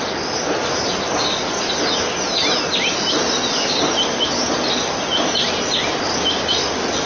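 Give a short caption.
Birds calling in repeated bursts of quick, short chattering notes, over a steady run of evenly repeated high insect chirps and a constant background hiss.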